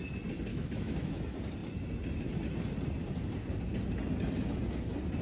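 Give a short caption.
Norfolk Southern freight train's cars rolling past: a steady rumble with wheel clatter and a few brief, faint high wheel squeals.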